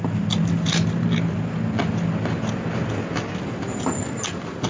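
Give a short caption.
Eating food by hand from a metal plate: chewing and biting with the mouth closed, with a few sharp clicks.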